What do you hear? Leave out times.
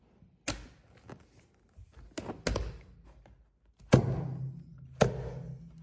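Carpet-installing tools striking on wooden stairs.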